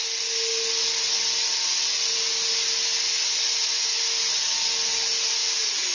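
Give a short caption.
Handheld electric insecticide fogger running with a steady high motor whine and the hiss of its blower, misting insecticide.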